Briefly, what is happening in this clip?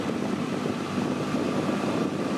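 Motorbike engine running steadily as it climbs a mountain road, with wind rushing over the microphone.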